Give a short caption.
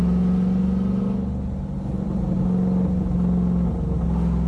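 Jeep Wrangler Rubicon 392's 6.4-litre HEMI V8 running through a straight-piped exhaust that dumps off the X-pipe just ahead of the rear axle, heard from inside the cab while driving. The loud low engine note dips in pitch several times and climbs back as the Jeep gets on and off the throttle.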